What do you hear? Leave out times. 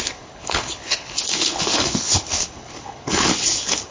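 Thin plastic bag crinkling and rustling in irregular bursts as it is handled and pulled off a boxed projector, with a few sharper crackles.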